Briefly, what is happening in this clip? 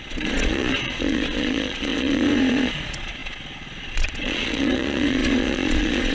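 KTM 525 EXC single-cylinder four-stroke enduro bike's engine heard from onboard, revving up and easing off over and over as the rider works the throttle and gears.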